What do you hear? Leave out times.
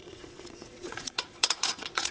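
Hand wrench tightening the upper intake manifold bolts on an aluminium intake manifold.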